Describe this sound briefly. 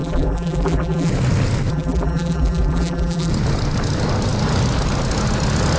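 Piston engine of a WW2 propeller warbird running loudly and steadily, its low drone shifting a little in pitch.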